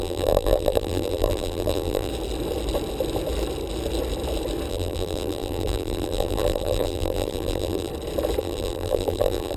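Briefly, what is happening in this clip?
Road bike riding uphill on asphalt, heard through a handlebar-mounted camera: a steady rumble and rattle of tyre and road vibration carried up through the bars.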